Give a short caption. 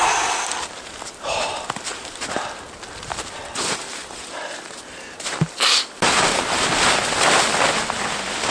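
Crunching and scraping of packed snow and rustling tent fabric as snow is dug away by hand to free buried tent stakes, with several short wordless vocal sounds of effort.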